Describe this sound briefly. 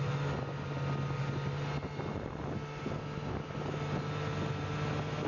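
Snowmobile engine running at a steady cruising speed, heard from the rider's seat.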